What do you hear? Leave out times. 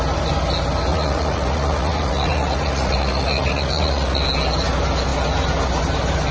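Truck engine idling steadily, a constant low rumble, with indistinct voices over it.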